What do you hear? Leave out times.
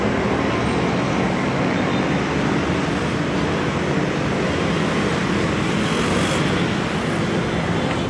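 Steady city street traffic noise.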